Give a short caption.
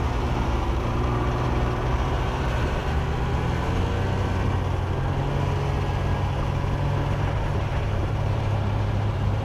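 Snowmobile engine running steadily under way, heard from a camera mounted on the sled.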